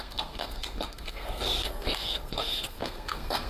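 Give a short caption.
Close-miked eating: soft, wide noodles slurped from spicy broth, with wet chewing and small mouth clicks in between.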